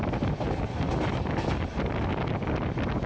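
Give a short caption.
Passenger train running, heard as a loud, steady rush of running noise with wind buffeting the microphone.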